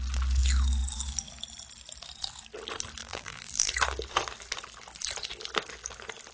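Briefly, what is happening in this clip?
Popping candy crackling in the mouth while a candy-coated fruit jelly is chewed: a dense, irregular run of small wet pops and clicks.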